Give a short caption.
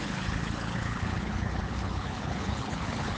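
Street traffic: auto-rickshaw and car engines running as they drive past, a steady mix of engine hum and road noise.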